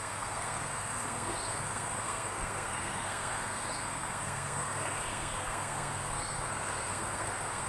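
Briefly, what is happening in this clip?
Hand-eating sounds.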